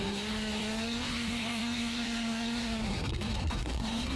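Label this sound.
engine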